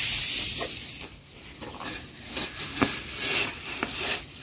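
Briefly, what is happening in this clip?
Rice grains poured into a woven plastic sack.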